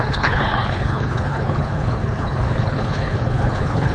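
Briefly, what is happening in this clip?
Tow truck engine idling steadily.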